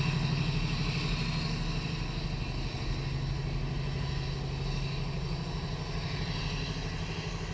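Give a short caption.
Heavy diesel freight locomotive pulling away under power, its engine note strong and steady.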